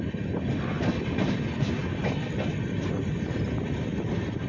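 Passenger train coach running along the track: a steady rumble with irregular sharp clicks of the wheels over rail joints.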